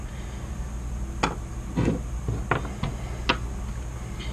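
Light clicks and taps of small steel tools and trigger-group parts being handled and set down on a wooden workbench, about five of them spread over a couple of seconds in the middle, over a faint steady hum.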